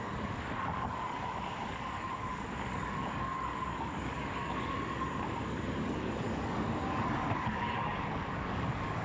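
Steady road traffic on a busy highway bridge: a continuous wash of tyre and engine noise from passing cars and trucks, with a faint steady whine running through it.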